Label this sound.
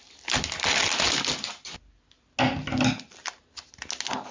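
foam bead brick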